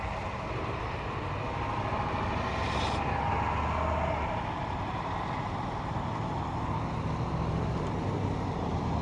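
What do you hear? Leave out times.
Street traffic going by.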